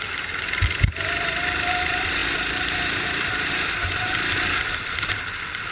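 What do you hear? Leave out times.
Go-kart engine heard from the onboard camera, its pitch rising and falling with the throttle through the corners on ice, over steady wind noise.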